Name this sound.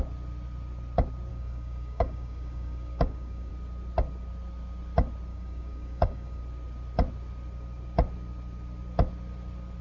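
ticking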